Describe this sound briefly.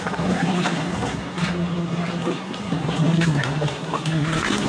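Hooked brown trout splashing at the surface of a shallow creek over the sound of running water, while a Pflueger President spinning reel is cranked with a steady low hum and many small clicks.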